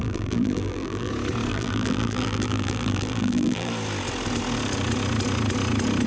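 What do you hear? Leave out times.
A few clicks and knocks.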